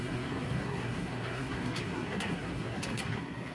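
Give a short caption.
The electric motor of an ACDelco coal stoker running steadily and turning the auger gearbox through a V-belt, a constant low hum. A few sharp, light ticks come at irregular moments.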